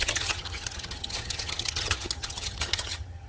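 Packaging crinkling and rustling as it is handled and opened by hand, a dense run of small crackles that stops about two and a half seconds in.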